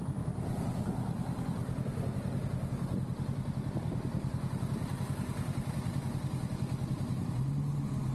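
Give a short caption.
Honda Rebel 500 SE's parallel-twin engine running steadily under the rider.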